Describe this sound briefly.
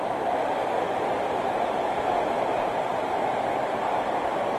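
Steady rushing noise of a car on the move: road and wind noise, with no clear engine note above it.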